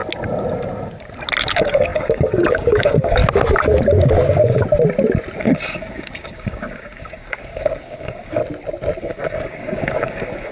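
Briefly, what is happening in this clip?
Muffled underwater sound heard through a waterproof camera housing: water gurgling and rushing.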